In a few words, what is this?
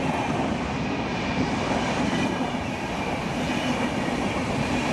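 train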